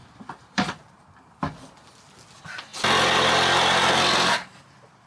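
Handheld power saw cutting plywood in one short burst of about a second and a half, starting about three seconds in. It is trimming the bump-out panel back toward the framing. A few light handling knocks come before it.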